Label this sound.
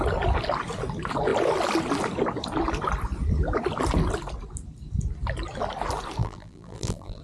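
kayak paddle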